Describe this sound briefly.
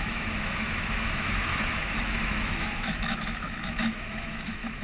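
Steady rushing drone of an RC glider in flight, heard through a GoPro HD Hero 2 in its housing mounted on the plane.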